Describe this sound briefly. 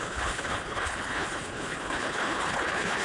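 Skis hissing over groomed snow, with wind on the microphone.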